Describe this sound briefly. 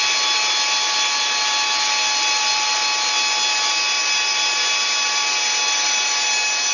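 Steady, loud machine whine made of many high, steady tones over a hiss.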